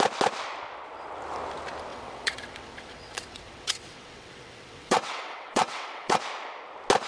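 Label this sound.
pistol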